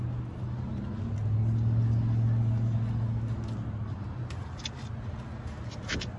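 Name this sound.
car engine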